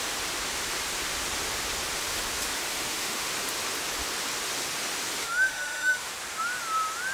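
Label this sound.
stream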